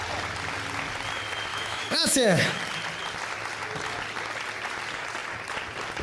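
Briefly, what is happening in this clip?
Audience applause, an even patter throughout.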